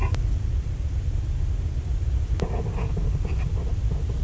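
Wind buffeting the microphone as a steady low rumble, with two sharp clicks, one just after the start and one a little past halfway.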